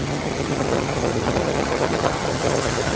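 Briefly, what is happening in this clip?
Heavy, rough surf breaking on a beach.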